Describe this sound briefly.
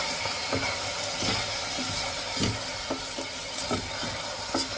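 Food sizzling and crackling in hot oil in a stainless steel pot over a gas burner, stirred, with a utensil clicking against the pot now and then.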